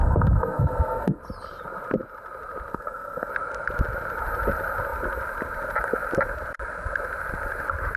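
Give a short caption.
Underwater sound picked up by a camera submerged in a lake: a steady muffled rush of water, with scattered clicks and low thumps.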